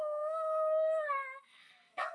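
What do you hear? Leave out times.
Miniature schnauzers howling.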